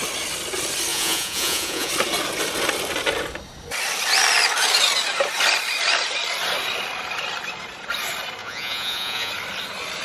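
Small radio-controlled car driving on wet tarmac, its motor whining and tyres running on the surface. About four seconds in the sound changes abruptly, and the motor whine then rises and falls in pitch as the car speeds up and slows.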